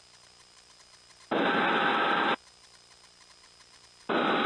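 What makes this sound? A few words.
aircraft radio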